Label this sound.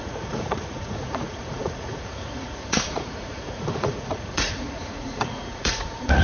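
clicks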